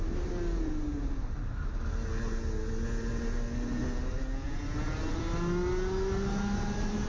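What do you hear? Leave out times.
Rotax Max 125 cc two-stroke kart engine running at high revs on a straight.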